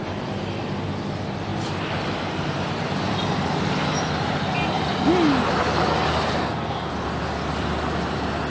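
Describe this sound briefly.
Road traffic running steadily, with low engine hum under tyre and wind noise.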